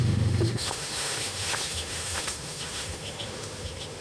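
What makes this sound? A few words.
duckling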